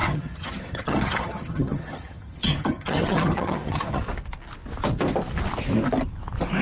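Rummaging through a wheelie bin: a run of sharp knocks, clatters and rustles as things in the bin are moved about.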